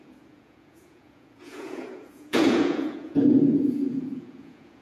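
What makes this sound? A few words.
thump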